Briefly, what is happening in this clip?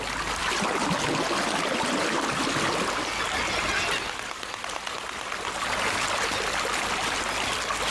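Running water of a stream, steady throughout.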